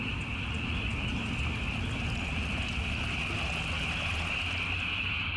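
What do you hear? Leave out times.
Dense chorus of California tree frogs calling, their calls merging into one steady high-pitched din.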